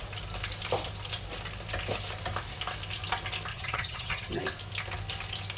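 Food sizzling in a frying pan on a gas stove while it is stirred with a wooden spatula: a steady crackle with many scattered sharp ticks and a louder knock of the spatula at the start.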